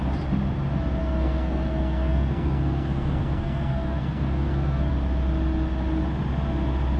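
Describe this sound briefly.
Volvo ECR88D compact excavator's Volvo D2.6H diesel engine running with the hydraulics working the boom, arm and bucket.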